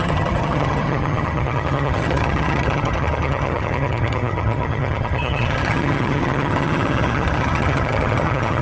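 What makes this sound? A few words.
motorcycle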